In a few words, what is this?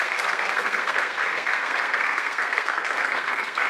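applause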